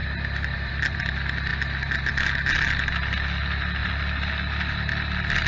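Motorcycle engine running at a steady cruising speed, heard through a bike-mounted camera: a low, even drone with wind noise over it and frequent small clicks and rattles.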